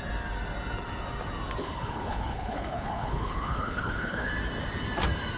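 A faint siren wailing, its pitch sliding slowly down and then back up over a few seconds, over a low rumble. Two sharp clicks, one at the start and a louder one near the end.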